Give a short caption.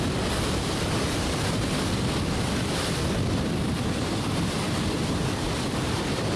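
Steady wind noise on the microphone over the rush of water and engine of a moving boat at sea.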